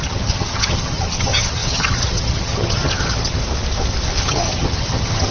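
Hands squeezing and turning raw chicken pieces in a clay bowl, working in spices and oil to marinate the meat: a steady wet squishing with many small, quick clicks.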